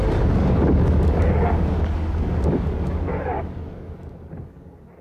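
Low, rumbling outdoor ambience from archive field footage, with a few faint distant calls, fading out over the last two seconds.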